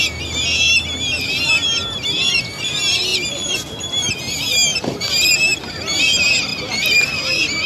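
A large flock of birds calling all at once, with many overlapping high chirps and twitters in a continuous chatter.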